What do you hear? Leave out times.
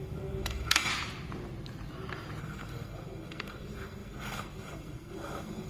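A charging cable's connectors and a phone being handled, with short clicks.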